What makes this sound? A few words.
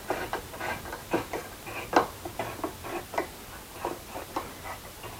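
clamp screw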